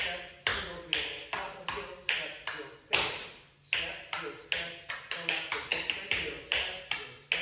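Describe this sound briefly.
Tap shoes striking a wooden studio floor in a Shim Sham tap routine: rapid, rhythmic metal taps in phrases.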